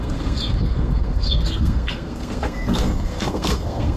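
Birds chirping, then a quick run of sharp clicks and knocks about three seconds in as an aluminium-framed glass entry door is unlatched and pulled open.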